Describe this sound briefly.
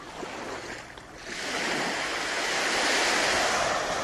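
Small waves breaking and washing up a sandy shore.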